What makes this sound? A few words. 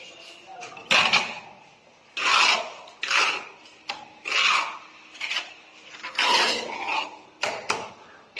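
trowel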